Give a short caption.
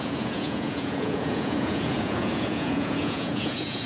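Double-stack intermodal freight cars rolling past: a steady rumble with the clatter of wheels over the rail joints, and high-pitched wheel squeal coming and going.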